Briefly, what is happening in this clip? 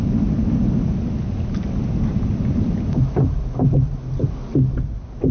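Wind rumbling on the microphone over water on a plastic kayak.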